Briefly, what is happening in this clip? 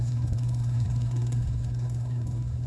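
Home-movie film projector running.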